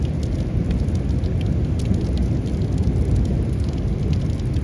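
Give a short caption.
Heavy rain pouring in a thunderstorm: a dense, steady hiss with a constant low rumble underneath and fine raindrop ticks throughout.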